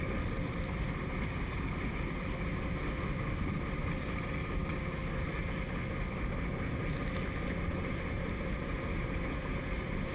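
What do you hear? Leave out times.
Boat engine running steadily with a low, even hum, under wind and water noise as the boat moves through choppy water.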